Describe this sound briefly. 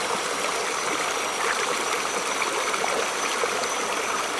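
Small rocky stream running over a low cascade: a steady rush of water.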